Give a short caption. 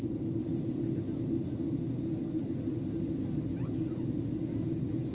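Steady cabin noise of a Boeing 737-800 in flight, its CFM56 turbofans and the airflow over the fuselage heard from a window seat as a constant low drone.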